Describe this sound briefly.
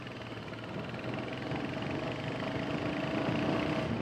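Royal Enfield Hunter 350's single-cylinder engine pulling away and accelerating, growing steadily louder.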